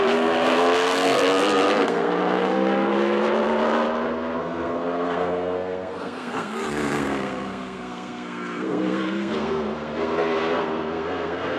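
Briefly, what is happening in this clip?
Wolf GB08 Thunder sport-prototypes, each powered by an Aprilia RSV4 1,000 cc V4 superbike engine, accelerating past hard: the high-revving engine note climbs through the gears with brief dips at each upshift.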